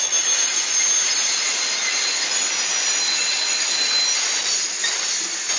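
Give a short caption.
Loaded coal hopper cars rolling past, their steel wheels screeching loudly in several high, shifting squealing tones, with scattered clanks and clatter from the wheels on the rails.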